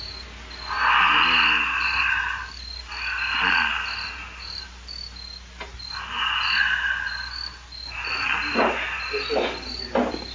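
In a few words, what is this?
cricket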